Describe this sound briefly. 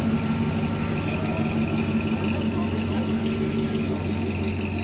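A car engine idling steadily close by, amid background voices.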